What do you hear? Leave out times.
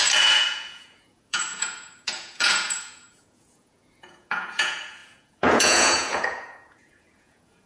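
A hammer striking metal.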